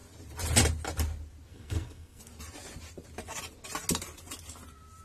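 Knocks, clicks and rustles of a satellite receiver's circuit board being handled and set down in its case. The loudest knock is about half a second in, with a cluster of lighter clicks a little past halfway, and a faint thin steady tone comes in near the end.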